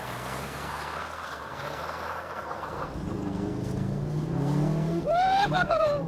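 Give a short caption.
Turbocharged Subaru EJ22 flat-four rally engine revving up and falling back repeatedly as the car slides through corners on studded tyres on ice, over a steady hiss of tyres and spray.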